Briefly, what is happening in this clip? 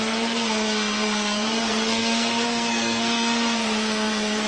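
Gasoline chainsaw cutting wood: idling.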